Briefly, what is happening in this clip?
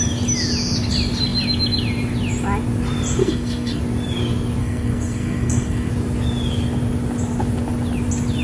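Songbirds chirping again and again in short falling notes.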